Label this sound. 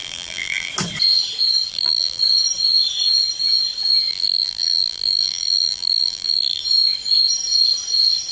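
cricket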